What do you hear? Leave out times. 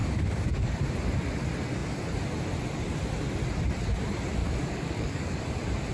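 Waterfall: a steady, dense rush of falling water.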